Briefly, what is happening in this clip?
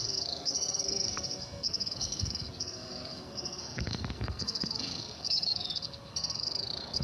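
Many small birds calling as they fly overhead.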